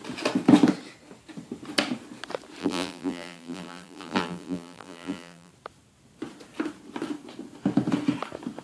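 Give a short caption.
Cardboard beer case being handled, with irregular scratching, rustling and knocking on the box and a few short pauses.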